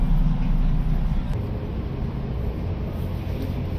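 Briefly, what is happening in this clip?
Road traffic: vehicle engines running.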